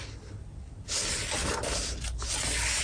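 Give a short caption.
Pages of a paperback coloring book being turned and handled.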